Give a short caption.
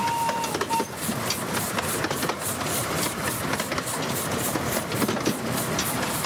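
15-inch gauge miniature steam locomotive and its carriages running along the line, heard from just behind the engine: a steady rapid beat of sharp ticks as the train clatters over the track, with steam hissing from low down at the cylinders.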